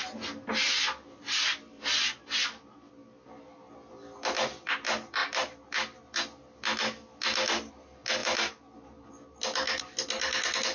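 Hammer tapping a steel centre punch into a laminated board: sharp light taps in small clusters, then a fast run of rapid taps near the end. A few short scraping strokes come before the taps.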